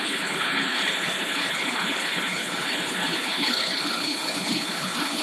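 Corn puff snack extruder production line running: a loud, steady mechanical whir with several constant tones, unchanging throughout.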